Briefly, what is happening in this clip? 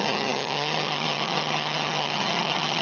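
Workover pulling unit's engine revving up.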